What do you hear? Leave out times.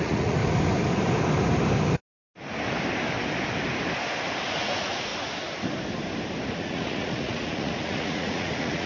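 Sea surf breaking on a sandy beach.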